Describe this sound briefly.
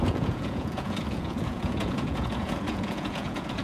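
Train running on rails.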